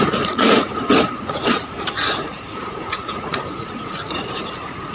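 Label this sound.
chewing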